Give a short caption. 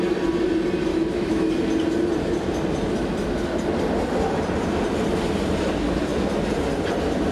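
Freight cars of a long train, tank cars and autoracks, rolling past close by. Their steel wheels make a steady loud rumble and rattle on the rails, with a steady hum running through it.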